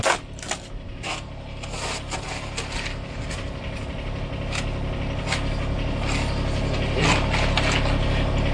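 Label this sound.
tractor engine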